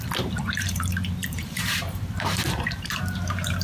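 Water dripping from wet aloe vera pieces into a plastic bowl of water while a knife slices the leaf, with a few sharp clicks over a steady low hum.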